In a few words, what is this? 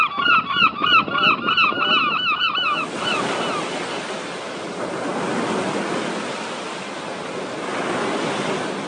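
ocean surf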